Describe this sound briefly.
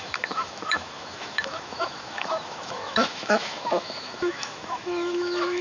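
A quick run of sharp clicks and taps.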